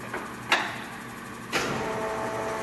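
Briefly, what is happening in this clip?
Blanchard No. 18-36 vertical-spindle rotary surface grinder running under power, its magnetic chuck turning: a steady electric hum.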